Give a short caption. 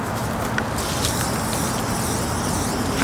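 Aerosol spray-paint can hissing in spurts against a brick wall, over a low steady outdoor rumble, with a couple of light clicks.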